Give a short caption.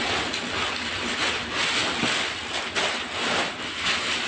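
Large plastic courier bag crinkling and rustling continuously as it is handled and pulled open by hand.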